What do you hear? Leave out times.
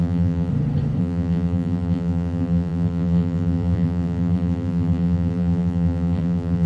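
Glassworking bench torch burning steadily: a constant low rumble with a steady hum, unchanging in level.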